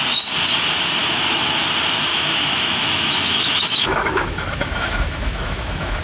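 Steady hiss of a large railway station hall's background noise, with a couple of faint high chirps. About three and a half seconds in it cuts to a low rumbling background.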